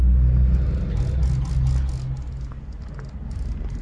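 A machine running with a low, steady hum that drops away about two seconds in, followed by a single sharp click near the end.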